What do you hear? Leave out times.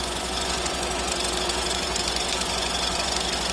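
Steady, unchanging machine hum with hiss, a low drone underneath and a few thin steady tones above it.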